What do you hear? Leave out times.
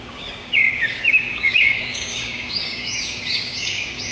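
A flock of American robins calling.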